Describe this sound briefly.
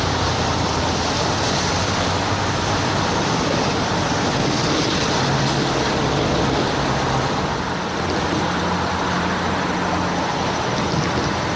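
A slow freight train rolling past: a diesel locomotive's engine running with a steady low drone over the rumble of freight cars on the rails.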